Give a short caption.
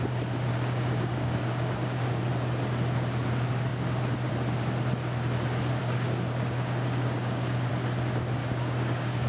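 Motorboat engine running steadily at speed with a constant low hum, under the rush of water from the wake and wind on the microphone.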